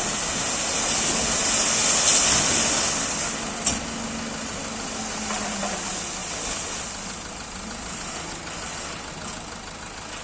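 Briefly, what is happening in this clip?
Dump truck's diesel engine running as the hydraulic hoist raises the tipper body, with several sharp knocks.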